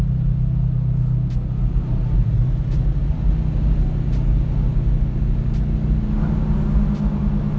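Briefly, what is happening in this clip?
Car engine running at a steady pace, a low even drone.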